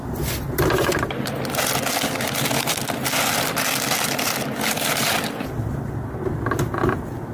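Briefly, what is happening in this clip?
Plastic shopping bag rustling and crinkling as it is worked over an RV power cord's plug, with a few sharp clicks and knocks from the hinged metal lid of a campground power pedestal.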